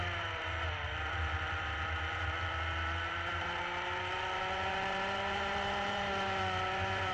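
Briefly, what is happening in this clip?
Rotax Mini kart's 125cc two-stroke engine at racing revs.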